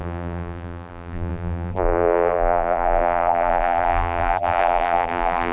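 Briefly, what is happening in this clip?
Jet engine noise from USAF Thunderbirds F-16 Fighting Falcons in flight, swelling and fading in waves as the four-ship formation flies over.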